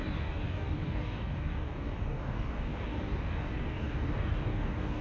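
Boeing 767-300ER airliner taxiing on idling jet engines: a steady rumble and hiss with a faint steady hum.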